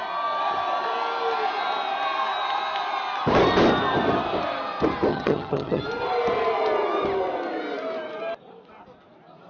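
Wrestling crowd cheering and shouting, with a loud slam of a body hitting the ring mat about three and a half seconds in, after which the cheering rises and a few more sharp thuds follow. The noise drops suddenly about a second before the end.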